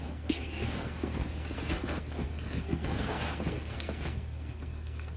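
Rustling of a silk pillowcase and a pillow as the pillow is pushed and worked into the case, fading somewhat near the end.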